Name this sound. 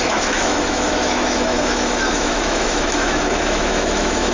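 ambient noise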